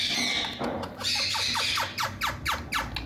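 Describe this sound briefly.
Indian ringneck parakeets calling.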